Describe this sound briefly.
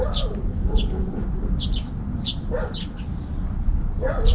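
Chickens calling.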